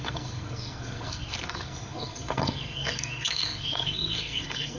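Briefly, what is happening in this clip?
A knife scraping and chopping at roasted bamboo tubes.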